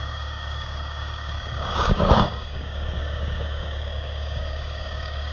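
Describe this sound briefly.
Engine-driven pump running steadily with a low hum.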